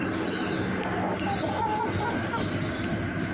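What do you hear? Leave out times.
Domestic chickens clucking and calling in a flock.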